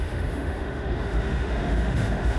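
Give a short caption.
A TTC streetcar running past on its rails.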